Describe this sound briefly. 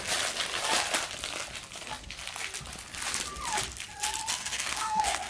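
Labradoodle puppies scuffling and rustling on blankets and a plush bed, with many short crinkly scrapes of paws and fabric.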